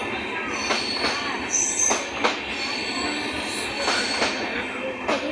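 Indian Railways LHB passenger coaches rolling past at close range as the train departs. Their wheels clack over a rail joint in quick pairs every second or two, over a steady rolling rumble with a thin high wheel squeal.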